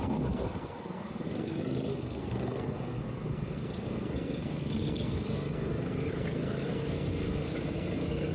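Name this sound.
mini car engine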